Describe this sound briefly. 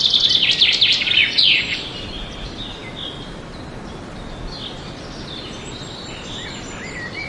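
Birds calling over a steady background hiss.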